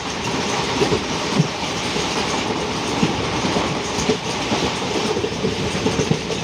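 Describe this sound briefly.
Express train running at speed, heard loud from an open coach doorway: a continuous rumble with wheels clattering over the rail joints.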